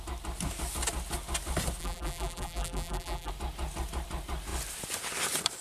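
Starter cranking the 2006 Lexus GS300's direct-injected V6 in a steady pulsing rhythm for about five seconds without it catching, then stopping: a crank-no-start.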